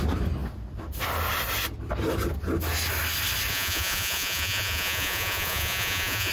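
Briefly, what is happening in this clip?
Cheap Harbor Freight airbrush spraying paint: a steady hiss of air that stops and restarts several times as the trigger is let off and pressed again.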